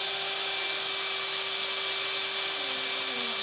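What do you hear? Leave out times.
Vacuum cleaner (hoover) running steadily, its hose sucking with a constant hum and a high hiss.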